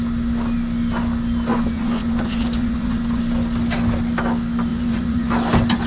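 Scattered light knocks, taps and rustles of a truck's fibreboard headliner being handled through the cab, with a louder knock near the end, over a steady low hum.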